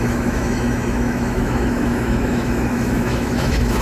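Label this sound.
background noise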